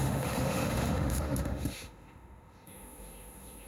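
Rustling and bumping of the recording phone or camera being handled and moved, ending in a sharp knock about two seconds in as it is set down. Quieter outdoor background with faint bird chirps follows.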